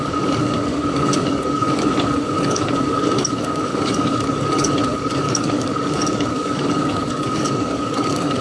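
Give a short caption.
Millstones grinding grain: a steady gritty grinding with a constant hum and dense fine crackling, beginning abruptly.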